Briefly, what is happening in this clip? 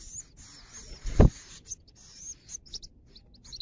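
Flycatcher nestlings begging in the nest: bouts of thin, high-pitched chittering, starting and stopping several times. About four loud thumps stand out over the calls.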